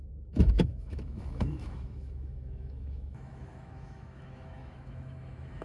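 A few loud knocks and thumps of handling inside a car over a low rumble, then a steady low hum with a couple of light clicks at the car's open rear hatch.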